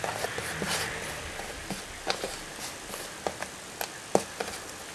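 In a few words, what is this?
foil wrapper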